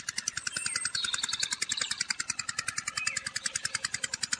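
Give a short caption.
Single-cylinder diesel engine running steadily with a rapid, even chugging, driving a small belt-driven water pump. Short bird chirps come in now and then.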